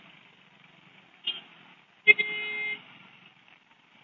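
A vehicle horn gives a short beep about one and a half seconds in, then one steady honk of under a second a little past two seconds in, over faint low background noise.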